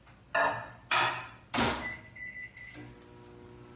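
Built-in microwave oven being loaded and started: three sharp knocks in the first two seconds as the dish goes in and the door is shut, a short beep, then the oven starts running with a steady hum.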